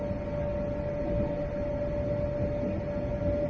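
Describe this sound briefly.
Steady in-flight cabin noise of a Boeing 787-8 Dreamliner: a low, even rush of airflow with a constant humming tone above it.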